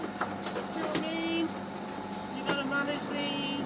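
Sailing yacht's inboard diesel engine running steadily under way while motor sailing through a swell. Two sharp knocks, about a second in and again near three seconds, come with a few short squeaky sounds.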